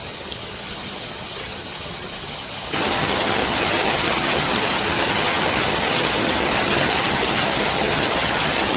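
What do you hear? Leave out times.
Heavy rain pouring down in a dense, steady hiss.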